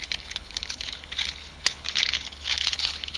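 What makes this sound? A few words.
plastic bag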